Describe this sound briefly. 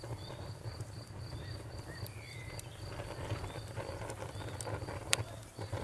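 Wood fire burning in a fireplace: logs crackling with many sharp pops over a steady low rumble of the flames.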